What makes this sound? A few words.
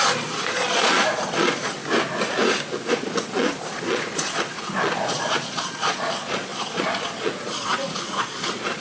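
eating ice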